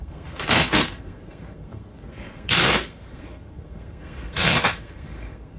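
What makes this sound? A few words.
fabric tearing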